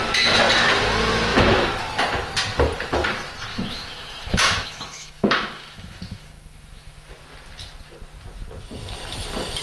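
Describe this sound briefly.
Emergency vehicle siren wailing.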